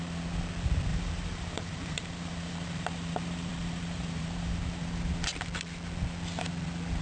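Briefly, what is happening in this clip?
Powered hang glider trike engine running at a steady speed some way off, a constant even hum. A few sharp clicks are scattered over it.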